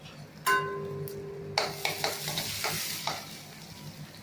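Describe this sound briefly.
Tempering spices frying in hot sesame oil in a kadai and being stirred.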